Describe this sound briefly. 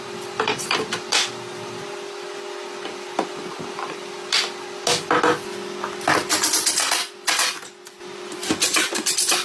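Wooden desk parts being handled and knocked into place, a string of sharp knocks and clattering clicks over a faint steady hum.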